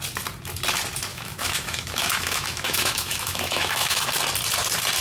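Foil Lego minifigure blind bag crinkling as it is handled and opened by hand, with scattered crackles that grow busier about two seconds in.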